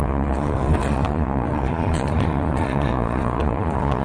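Steady low rumble of outdoor road noise beside a road, with a few faint scattered ticks.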